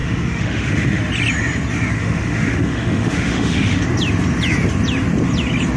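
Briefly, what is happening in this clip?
Birds calling and chirping in the trees over a low diesel rumble that slowly grows louder as a Pakistan Railways GEU-40 diesel locomotive draws near.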